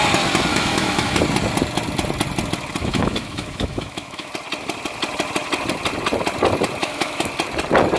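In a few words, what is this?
scooter engine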